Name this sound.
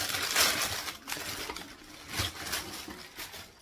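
wrapping paper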